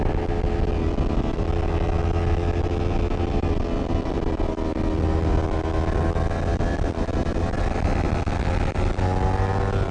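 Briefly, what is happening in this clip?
Kawasaki ZX-25R's 249 cc inline-four engine running at high revs while riding, its pitch rising and falling with the throttle. A steady rumble of wind on the microphone runs underneath.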